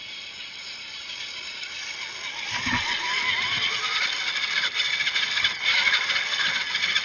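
Electric drive motor and gears of a scale RC rock crawler whining as it drives through a shallow creek, with water splashing around the wheels. It grows louder as the truck nears, with a wavering whine and a few low knocks from about two and a half seconds in.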